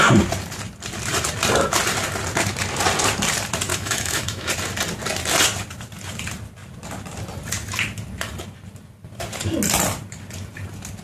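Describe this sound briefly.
Plastic medicine pouches and paper medicine packets crinkling and rustling as they are handled, with scattered irregular clicks.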